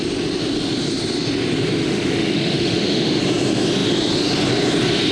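Turbine-powered pulling tractor running on four Russian Isotov gas-turbine engines: a steady jet-like rush with a high whine, growing slowly louder as it sets off on its pull.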